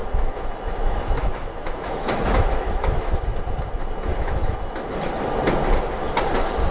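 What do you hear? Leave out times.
R32 subway cars running on an elevated steel structure: wheels rumble and clatter over the rail joints.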